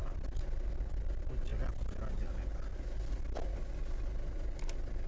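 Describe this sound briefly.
Steady, loud low rumble of a car's cabin from the engine and road while the car creeps along slowly, with people's low voices inside.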